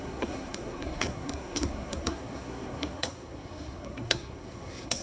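Snap-ring pliers and a steel axle retaining clip giving a handful of sharp, irregular metal clicks as the clip is spread and worked down over the axle shaft to seat in its groove above the new rear wheel bearing.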